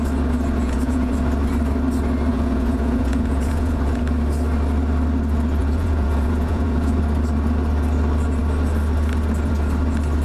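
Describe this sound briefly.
Volvo 245 with a 3-inch exhaust from the Y-pipe back, heard from inside the cabin while cruising: a steady low engine and exhaust drone mixed with road noise. The car's cabin noise partly covers the exhaust.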